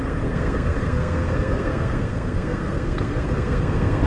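Motorcycle engine running on the move, with steady wind rush over the microphone.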